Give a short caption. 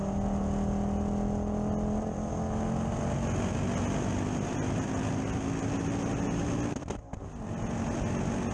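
Ford Focus ST 225's turbocharged five-cylinder engine heard from inside the cabin, pulling hard on track.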